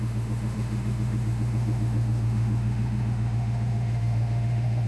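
1969 Plymouth Road Runner's 440 big-block V8 idling steadily through its dual exhaust, growing a little louder toward the end.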